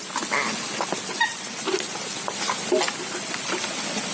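A flock of white domestic geese feeding from a metal basin of wet mash, their bills dabbling and clattering in quick, irregular clicks, with a few short soft calls among them.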